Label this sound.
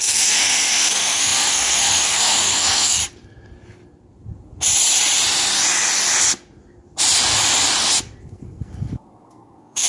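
spray gun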